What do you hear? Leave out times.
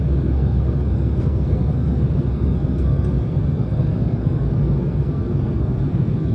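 Steady cabin noise of an Embraer E170 airliner in flight: a low rumble of airflow and its GE CF34 turbofan engines.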